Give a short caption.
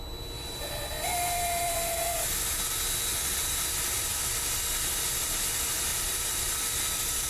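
Cordless drill spinning a small twist bit through a thin plastic microwave door latch.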